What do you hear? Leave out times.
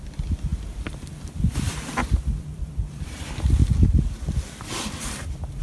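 Footsteps climbing the wooden stairs of a hunting tree stand: a run of heavy, irregular thuds with rustling of a winter jacket.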